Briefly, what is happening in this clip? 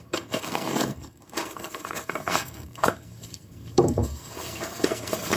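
A cardboard shipping box being slit open with a knife and pulled apart by hand: irregular scraping, tearing and crinkling of cardboard and packing material.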